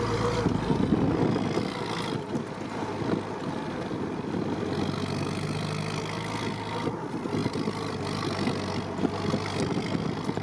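Willys Jeep driving along a snowy forest track, its engine running steadily under load, heard from inside the cab with frequent rattles and knocks as it bumps along.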